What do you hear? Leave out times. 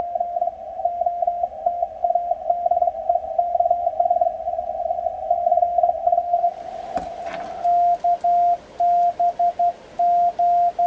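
Morse code heard as a single keyed tone. First comes a fast CW signal received on a ham radio transceiver, with some band hiss.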